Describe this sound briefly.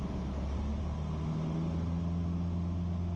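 Light aircraft's piston engine and propeller droning loudly inside the cabin during aerobatic manoeuvres.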